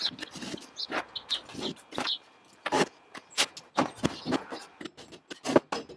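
Irregular sharp knocks and clacks as a wooden box, tools and a hammer are handled on a workbench, about one or two a second.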